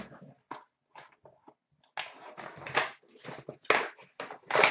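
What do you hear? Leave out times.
Trading-card box and its plastic wrapping being handled and opened: rapid crinkling, crackling and clicking.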